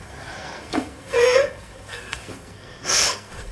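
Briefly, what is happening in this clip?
A teenage girl crying.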